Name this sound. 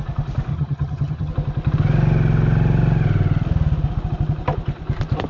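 motorcycle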